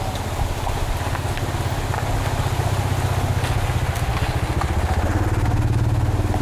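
A small engine running with a steady low pulsing drone, growing louder about four and a half to five and a half seconds in and then easing off.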